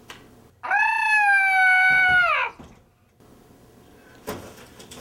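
A person screaming in horror: one shrill, high scream held for about two seconds, then dropping in pitch as it dies away. A short knock follows about four and a half seconds in.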